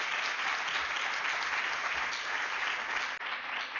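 Audience applause, a dense steady clapping that begins to die down near the end.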